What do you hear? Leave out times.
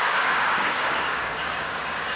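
Norfolk Southern diesel freight locomotives working under load to start a heavy train out of a siding.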